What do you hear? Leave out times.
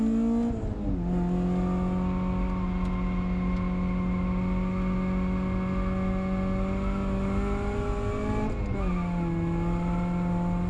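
Supercharged Honda K20 inline-four in a Civic, heard from inside the cabin while driving on track. The revs climb steadily in each gear.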